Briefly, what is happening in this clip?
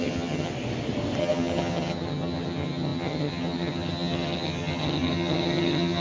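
Stockholm metro train running through an underground station.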